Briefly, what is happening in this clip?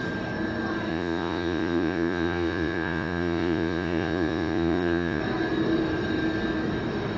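Steady, loud machine-like drone: a rushing noise with a few held tones, unchanging throughout.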